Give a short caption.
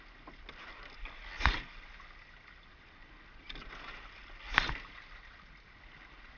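Rowing boat under way at a steady, low stroke rate.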